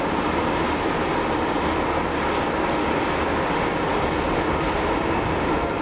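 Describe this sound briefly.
Jet engines of a Boeing 787-8 running at taxi power.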